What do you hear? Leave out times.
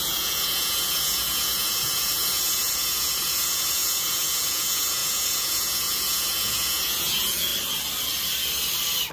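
Brazing torch flame hissing steadily while a copper line is brazed onto a thermostatic expansion valve.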